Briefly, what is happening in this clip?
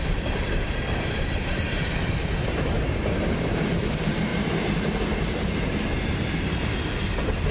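Freight train cars rolling past close by at restricted speed: a steady rumble and clickety-clack of steel wheels over the rail joints.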